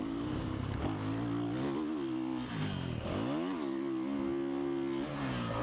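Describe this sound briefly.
Dirt bike engine revving as it is ridden hard around a motocross track, heard from a helmet-mounted camera.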